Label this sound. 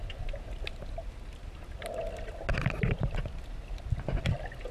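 water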